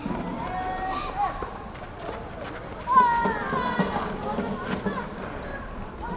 Tokyo, Arakawa, Higashinippori district - playground
kids playing in community playgroud